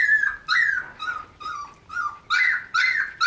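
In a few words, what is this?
puppy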